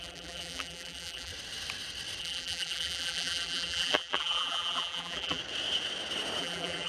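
Motorized Trackmaster toy train running on plastic track: a steady high electric-motor whine with wheel rattle and a few light clicks, getting louder as the engine approaches.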